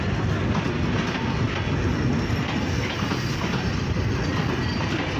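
Bangladesh Railway intercity passenger coaches rolling past at the platform, a steady rumble of the moving train with repeated clacks of the wheels over the rail joints.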